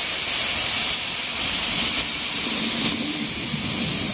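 Gravity-feed air spray gun with a 2.5 mm fluid tip, trigger held open, spraying Raptor underbody coating in a loud, steady hiss.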